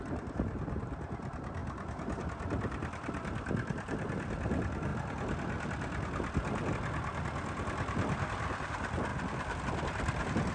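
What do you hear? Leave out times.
John Deere AR tractor's two-cylinder engine running as the tractor is driven slowly around.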